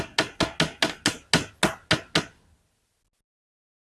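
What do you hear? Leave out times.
Wooden stylus scratching the black coating off a scratch-art card.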